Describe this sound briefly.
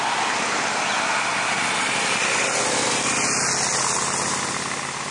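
Road traffic passing.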